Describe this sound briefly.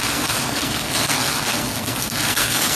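Wild honeycomb being cut and handled in a tree: scattered snaps, crackles and rustles of leaves and twigs, with a faint steady hum of bees flying around.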